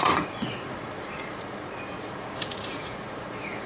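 Brief clatter of small hand tools and parts being picked up off a workbench, a quick run of sharp clicks at the start, then a few lighter clicks a little before three seconds in.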